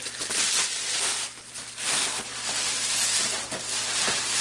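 Plastic packing wrap being pulled off an LCD monitor, rustling and crackling unevenly.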